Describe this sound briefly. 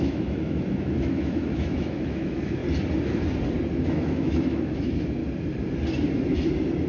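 Freight train of tank wagons rolling past at close range: a steady rumble of wheels on rail with repeated clicks over the rail joints.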